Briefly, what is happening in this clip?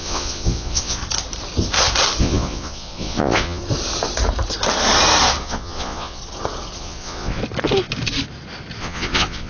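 Scattered clinks, rattles and plastic scraping from hand work, with tools and bolts being handled while the plastic body panels come off a motocross bike.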